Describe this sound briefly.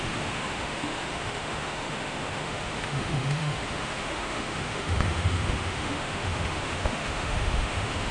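Heavy rain pouring down in a strong thunderstorm, a steady even hiss.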